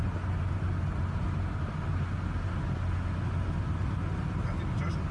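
Interior road noise of a moving car: a steady low rumble of engine and tyres heard inside the cabin.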